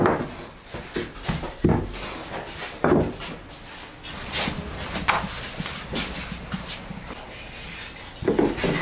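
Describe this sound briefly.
Thin rolling pin rolling and knocking on a floured wooden worktable as dough is rolled out into flat rounds, giving an irregular run of wooden clacks and taps.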